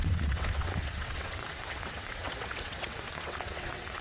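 Rain falling steadily on grass, with scattered ticks of single drops. A low rumble in the first second or so fades out.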